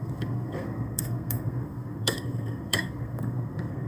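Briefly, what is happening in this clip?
Metal fork and spoon clinking and scraping against a ceramic plate while rice and vegetables are scooped up, as scattered sharp clicks over a steady low hum.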